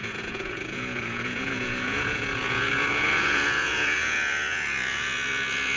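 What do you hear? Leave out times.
Vintage 350-class motocross motorcycle engine heard onboard at racing speed on a dirt track, its pitch rising and falling with the throttle and gear changes.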